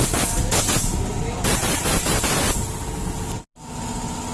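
Compressed-air blow gun hissing in three loud blasts, blowing dust off a scooter's CVT clutch assembly; the last blast ends a little before three seconds in.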